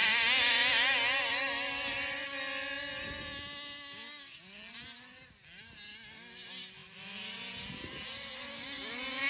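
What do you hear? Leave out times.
Small gas two-stroke engine of a large-scale RC car revving up and down in quick throttle bursts.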